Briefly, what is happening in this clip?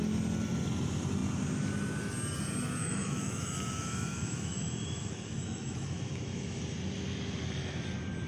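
Radio-controlled Maule scale model airplane flying overhead.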